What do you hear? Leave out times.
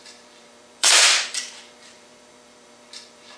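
Solenoid-valve air cannon firing quarter-inch steel BBs into an LCD monitor.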